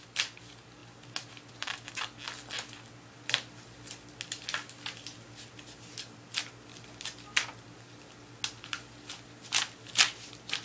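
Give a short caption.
A large printed sticker sheet being handled and peeled: irregular crinkling and crackling of plastic film and paper backing, over a steady low hum.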